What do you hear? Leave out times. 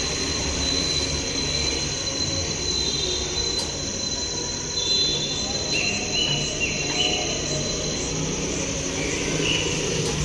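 Steady high-pitched insect chirring, with a few brief faint chirps here and there.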